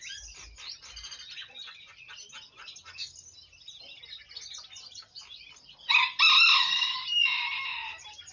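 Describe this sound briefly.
Small birds chirping and twittering steadily in an aviary.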